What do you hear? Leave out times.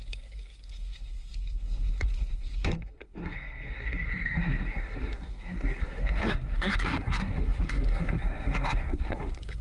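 Muffled underwater ambience with scattered faint clicks.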